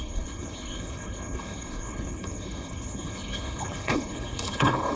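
Night insects, crickets, chirring in one steady high-pitched tone over a low rumbling background. A few sharp clicks and knocks come near the end.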